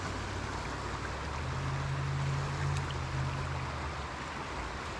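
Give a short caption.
Water spilling over the edge of a swamp pond, rushing steadily.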